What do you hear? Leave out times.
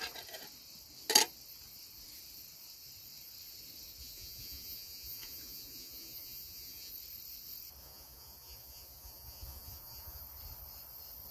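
Steady chorus of crickets chirping.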